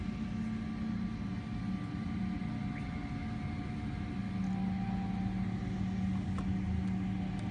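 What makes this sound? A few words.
aircraft cabin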